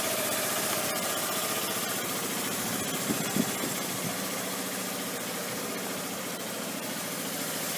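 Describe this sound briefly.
Yamaha Maxam 250 cc single-cylinder four-stroke scooter engine idling steadily just after starting, heard through its stock muffler.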